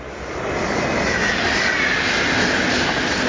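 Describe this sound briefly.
Intercity train of a Class 101 electric locomotive and coaches passing close at speed.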